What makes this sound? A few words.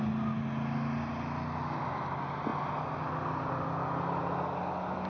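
car engine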